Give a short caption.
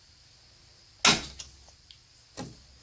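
Plastic retention latch on a desktop motherboard's RAM slot being pressed to release a memory stick.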